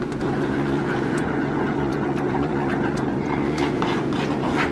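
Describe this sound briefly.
A wooden spoon scraping and pushing tomato purée through a mesh strainer, with soft irregular scrapes and clicks against the mesh and rim. A steady machine hum runs underneath and is the loudest sound.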